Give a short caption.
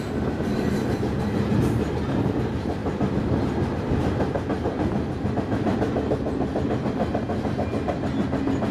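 Freight train rolling along, heard from the open end of a freight car: a steady running noise of steel wheels on rail, with occasional sharp clanks.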